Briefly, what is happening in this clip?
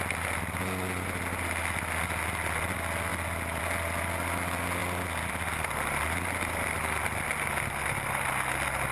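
1968 Seeley Norton Commando's 750 cc parallel-twin racing engine heard onboard at speed with wind rush.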